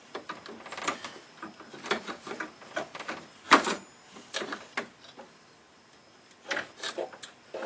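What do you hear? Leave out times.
Light, irregular clicks and knocks as a new radiator is worked down into a car's radiator support.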